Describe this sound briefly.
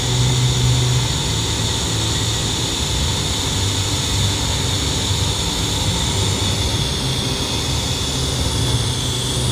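Steady hiss of TIG welding on thin-wall titanium tube, from the arc and the argon shielding gas, over a low hum.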